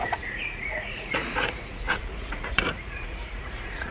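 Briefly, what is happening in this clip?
Metal spoon stirring in a cast-iron Dutch oven, knocking and scraping against the pot in a handful of separate clinks, with small birds chirping in the background.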